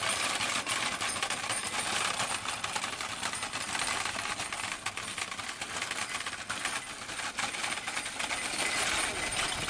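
Wooden pedal goat cart rolling over cobblestones, its spoked wooden wheels and frame giving a dense, uneven rattling clatter. The clatter eases off near the end.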